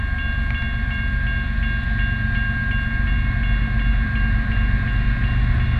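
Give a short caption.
Approaching Union Pacific freight train, led by a GE AC45CCTE locomotive: a low rumble that grows steadily louder, over a steady high ringing tone with a regular pulse.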